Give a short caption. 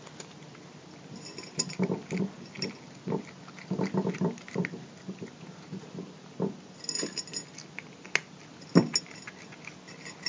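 A kitten crunching dry kibble from a white ceramic compartment dish: irregular bursts of crisp crunches and light clinks against the dish, separated by short pauses, with the densest, loudest run of chewing late on.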